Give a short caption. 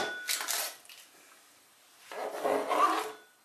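A kitchen knife scraping diced onion across a plastic cutting board in repeated rasping strokes.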